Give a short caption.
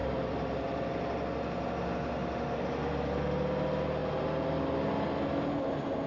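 Solaris Urbino 15 city bus under way, heard on board: its engine and drivetrain hum and whine, the pitch rising and falling slowly with road speed, over a steady low rumble.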